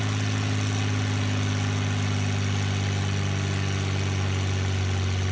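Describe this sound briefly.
A John Deere tractor's diesel engine running hard under dynamometer load. Its pitch sinks slowly and steadily as the load drags the revs down.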